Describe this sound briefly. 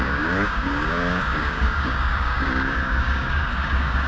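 Dirt bike engine running under way, heard from the bike itself, rising in pitch several times as the rider accelerates and easing off in between, over a steady rumble and rush of riding noise.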